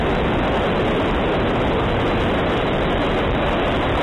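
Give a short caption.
Steady, unchanging rush of wind and electric ducted-fan noise, heard on board the E-flite F-15 RC jet in flight.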